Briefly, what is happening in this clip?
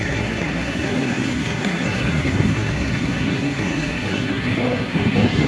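Steady jet aircraft noise on an airport apron: a continuous rushing hum that holds even throughout.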